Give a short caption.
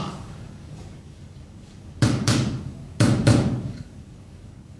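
A green rubber mallet striking a tool held against the sole of the heel in percussive treatment for a heel spur: six sharp knocks in three close pairs.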